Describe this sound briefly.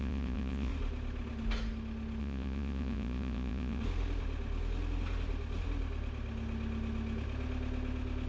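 Forklift running steadily with a strong hum and low rumble.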